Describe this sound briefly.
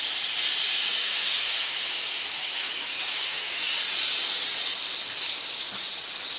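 A small homemade baking-soda and citric-acid bath bomb fizzing as it dissolves in a bowl of water.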